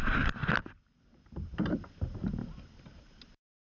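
Close handling noise on a kayak-mounted action camera: rumbling wind and water noise with several sharp knocks and bumps against the kayak. The audio cuts off suddenly near the end.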